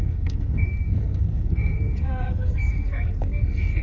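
Inside a small car driving over a rough, rutted grass-and-dirt farm track: a steady, heavy low rumble of road and engine noise, with a short high beep repeating about once a second.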